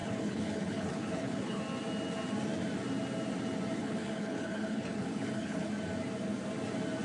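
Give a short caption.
Volvo 3329FM feller buncher's diesel engine running steadily under load, with a hydraulic whine that rises and falls in pitch as the boom and Satco 630 felling head are worked.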